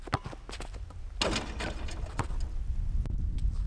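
Basketball run-up and dunk on an outdoor hoop. Sharp knocks and thuds of footsteps and the ball come with one louder, longer rattling impact near the middle, over a steady wind rumble on the microphone.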